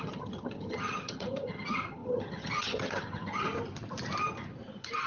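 Workbench handling noise as a board is measured and marked: a few sharp clicks about two and a half seconds in, fitting a tape measure being retracted. Throughout, a soft cooing bird call repeats about twice a second.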